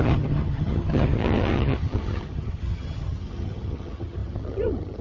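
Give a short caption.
Wind rushing over the microphone of a camera carried downhill by a snowboarder, mixed with the scrape of a snowboard edge over packed snow.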